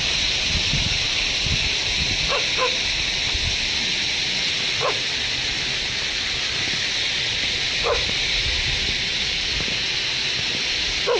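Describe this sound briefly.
A dog barking.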